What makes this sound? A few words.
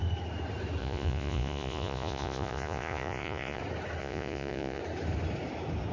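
train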